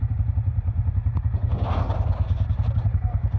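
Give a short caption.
Suzuki KingQuad 750's single-cylinder four-stroke engine running steadily with an even low pulsing exhaust note.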